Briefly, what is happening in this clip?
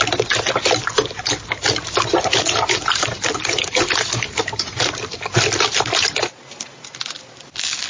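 Hands squeezing and pressing slime: close-up squishing with dense crackling and popping, in several separate stretches with short quieter breaks between them.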